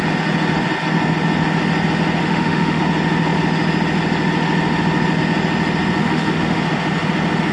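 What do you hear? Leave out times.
Ford F650 bucket truck's engine running steadily while it drives the hydraulics of the Altec boom, swinging and lowering the bucket; a steady sound with a held whine over the engine.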